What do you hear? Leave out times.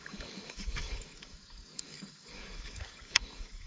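Baitcasting reel being wound in during a lure retrieve.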